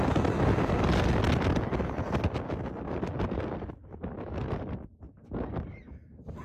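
Wind buffeting a phone's microphone on a moving roller coaster, a heavy rushing that drops off sharply about three and a half seconds in.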